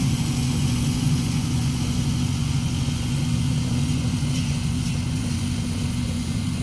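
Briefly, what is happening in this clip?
Tractor diesel engine running steadily as the tractor drives past, pulling a field roller over tilled soil.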